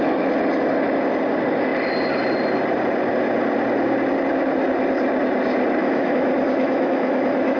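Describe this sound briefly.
Garden railway diesel-style locomotive running slowly close by, a steady hum of its drive motor and gears.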